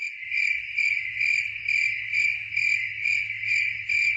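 Insect-like chirping trill, a steady high note that swells about twice a second, over a faint low hum.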